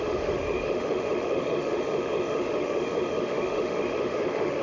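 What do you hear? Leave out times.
A 1:12 remote-control hydraulic excavator model running as it digs, a steady, fast-pulsing mechanical hum from its hydraulic pump, with lower tones that shift as the arm works.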